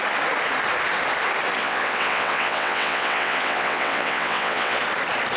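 Audience applauding steadily, a dense even clapping of many hands.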